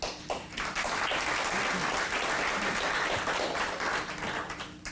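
Audience applauding: a few scattered claps at first, quickly building to dense applause that dies away near the end.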